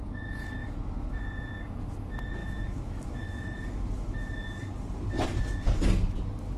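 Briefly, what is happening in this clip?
Warning beeps inside a stopped CAF tram.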